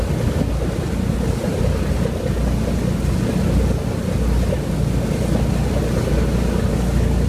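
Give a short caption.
A docked passenger ferry's diesel engines idling, a steady low rumble, with wind buffeting the microphone.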